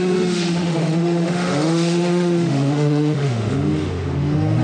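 Autocross racing buggy engines running hard at high revs, their pitch rising and falling with throttle and gear changes; the note dips a little after three and a half seconds, then climbs again about a second later.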